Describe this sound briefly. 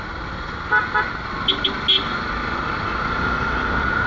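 Steady running noise of a motorcycle riding through traffic.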